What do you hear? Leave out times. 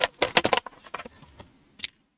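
Plastic parts box handled and set down on the desk.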